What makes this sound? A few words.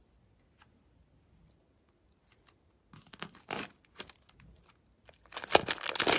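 slime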